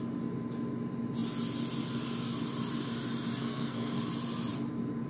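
Kitchen tap running water: a steady hiss that starts about one and a half seconds in and stops near the end, as water is run for the bottom of the roasting pan.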